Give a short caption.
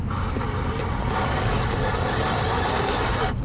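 Electric RC rock crawler creeping over rocks in stop-start bursts: its motor and gear reduction unit whine as the throttle is worked, with the tyres scraping and a few sharp clicks on the stone.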